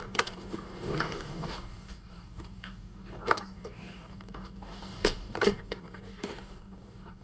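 Handling sounds from a SEBO C3.1 canister vacuum's plastic housing as its wiring is pressed into the moulded cable-routing channels: a handful of sharp plastic clicks and taps over a light rustle.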